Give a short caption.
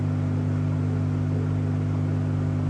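A steady low hum in several fixed pitches.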